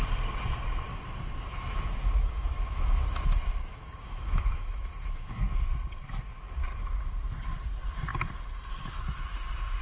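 Skis running over groomed snow, with wind buffeting the microphone as a steady low rumble under the hiss. A few sharp clicks break in, the loudest near the end.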